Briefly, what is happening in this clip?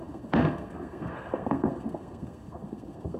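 Fireworks going off in every direction: about ten irregular bangs and pops.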